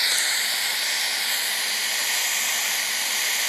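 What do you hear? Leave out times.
Jeweller's gas torch flame hissing steadily as it heats a twisted-wire ring blank to flow solder at the joint.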